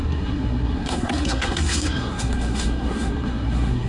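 Pokémon trading cards being handled and fanned out in the hands: a few faint flicks and clicks of card against card, mostly between one and two seconds in, over a low steady hum.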